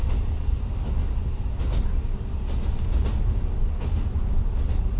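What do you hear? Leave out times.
JR Kyushu KiHa 125 diesel railcar running along the line, heard from inside the car.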